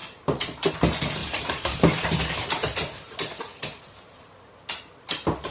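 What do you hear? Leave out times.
A crow bathing in a plastic basin of water.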